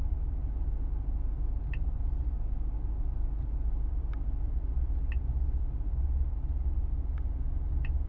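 Scania S500 truck on the move, heard from the cab: a steady low engine and road rumble with a few faint, unevenly spaced ticks.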